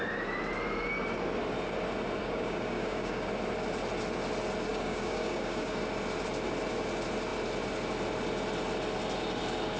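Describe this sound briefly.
CNC lathe machining a small screw under flood coolant.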